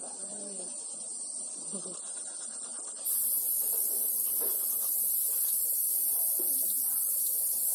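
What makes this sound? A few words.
voices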